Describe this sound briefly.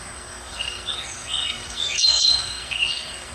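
Small songbirds chirping and singing in busy bursts of quick, high notes, with short pauses between bursts, over a faint, even hiss.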